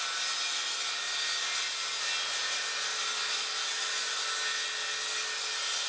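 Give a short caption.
Electric power saw cutting a long straight line through a sheet of OSB sheathing.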